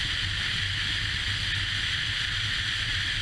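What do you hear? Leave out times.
Steady wind rush over the microphone with a low engine drone underneath, from a motorcycle cruising at a constant speed.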